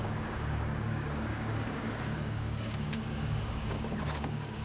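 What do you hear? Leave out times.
Car engines running low as cars pull slowly into a paved yard.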